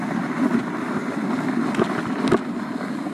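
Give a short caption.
Plastic sled hissing and scraping over snow at speed: a steady loud hiss with scattered crunchy ticks, mixed with wind on the microphone.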